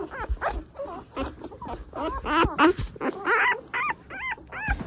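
Newborn American bully puppies squealing and whimpering: many short, high, rising-and-falling cries, several a second and overlapping, dying away about four and a half seconds in. A dull low thump follows near the end.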